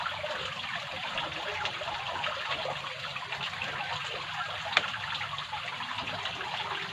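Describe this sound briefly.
Running water trickling steadily.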